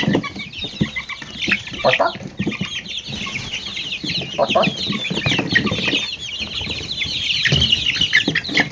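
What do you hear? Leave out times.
A brood of five-week-old chicks peeping constantly, many high cheeps overlapping, with occasional thumps and rustles of movement among them.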